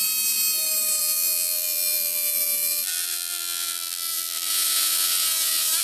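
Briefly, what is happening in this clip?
Electric rotary tools with spinning brush and abrasive wheels grinding rust off a hammer head.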